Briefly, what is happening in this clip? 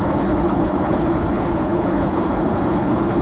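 Cabin noise of a Boeing 737-800 in flight.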